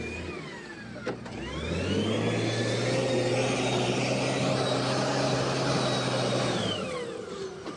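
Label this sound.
earthmoving machine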